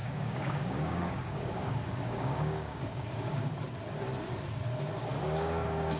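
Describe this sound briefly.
Outboard motor on a canoe running steadily under way, its pitch rising and falling now and then as the throttle changes.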